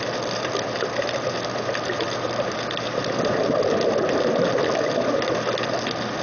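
Underwater bubbling of a scuba diver's exhaled breath rising from the regulator, swelling about three and a half seconds in and easing off near the end, with scattered sharp clicks throughout.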